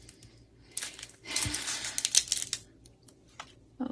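Paper rustling with light clicks and taps as small paper flowers are handled and pressed onto card stock, busiest from about one to three seconds in.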